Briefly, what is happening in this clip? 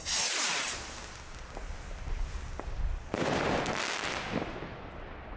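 Funke silver firework rockets launching one after another, each climbing away with a whooshing hiss.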